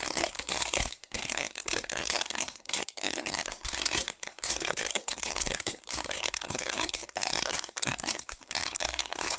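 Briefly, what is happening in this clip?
Thin clear plastic 16.9 fl oz water bottle, capped, being squeezed and twisted in the hands: a loud, continuous crinkling and crackling of the crumpling plastic walls, with many sharp snaps and only brief pauses.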